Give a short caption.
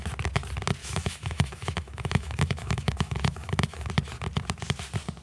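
Fingertips and nails tapping rapidly on a close-miked cloth-covered hardcover book.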